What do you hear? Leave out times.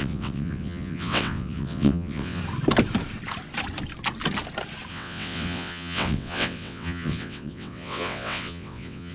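Water lapping against a small outrigger boat's hull, with scattered clicks and knocks of plastic food containers, a cup and utensils being handled.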